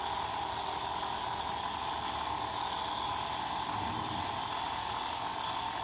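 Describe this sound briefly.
Corded electric grooming clippers running with a steady buzz as they shave a Persian cat's long fur.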